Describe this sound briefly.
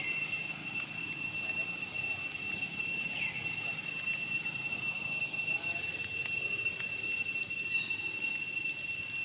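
A steady, high-pitched insect drone holds one unbroken tone throughout, over a low background hum. Three short falling chirps break in.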